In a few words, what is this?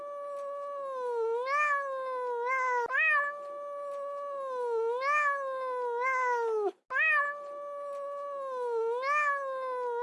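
cat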